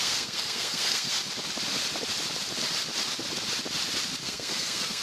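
Steady rush of water thrown up by a car's tyres as it drives through a flooded road in the rain, with wind buffeting the microphone.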